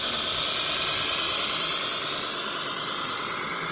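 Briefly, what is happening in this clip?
Radio-controlled model MAN tractor unit with a tipper semi-trailer driving slowly, its drive giving a steady high whine.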